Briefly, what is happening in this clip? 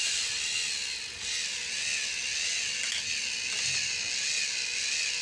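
K'nex ball machine running.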